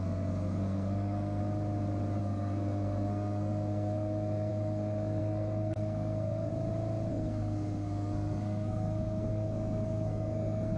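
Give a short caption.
Towing motorboat's engine running steadily at speed, over the rush of its wake.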